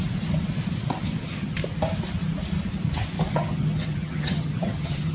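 French bulldog puppy tugging at a curtain on a hardwood floor: scattered light clicks and scuffles from its claws on the boards and the pulled fabric, over a steady low rumble.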